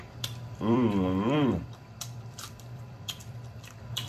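A person eating with the mouth closed: wet lip-smacking and chewing clicks, and about a second in a hummed "mmm" of enjoyment lasting about a second, its pitch dipping and rising again.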